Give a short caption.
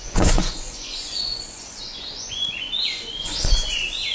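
A run of short high chirping notes, several overlapping.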